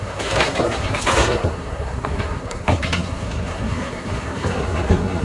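Dump truck engine running as it tips a load of soil with its bed raised, with a loud hissing rush about a second in; the engine settles to a steady hum near the end.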